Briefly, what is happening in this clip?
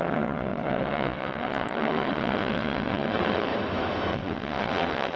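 Jet airliner's engines running loud and steady as it arrives to land, a dense rushing jet noise with faint whining tones in it.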